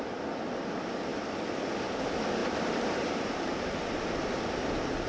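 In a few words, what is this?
surf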